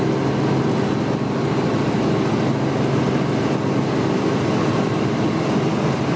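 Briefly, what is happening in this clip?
Light helicopter's engine and rotors running in steady cruise flight, heard from inside the cockpit as a loud, even drone with a constant low hum.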